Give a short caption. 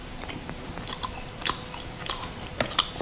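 A person biting into and chewing a dry chestnut cake close to the microphone: scattered small crackles and crumbly clicks.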